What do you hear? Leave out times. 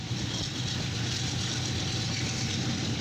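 AGE-30 diesel-electric locomotive working under power as the express picks up speed again.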